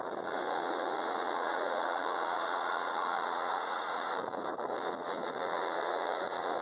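Container freight train's wagons rolling past close by: a loud, steady noise of wheels on the rails.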